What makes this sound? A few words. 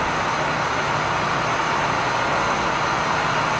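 ambulance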